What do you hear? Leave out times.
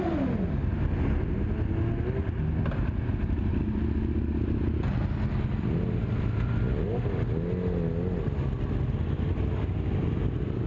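Several motorcycle engines running together as a group sets off: a steady close engine rumble, with other bikes revving and pulling away, their pitch rising and falling.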